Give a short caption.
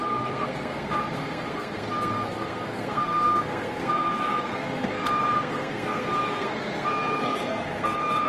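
Steady jet engine noise from taxiing airliners.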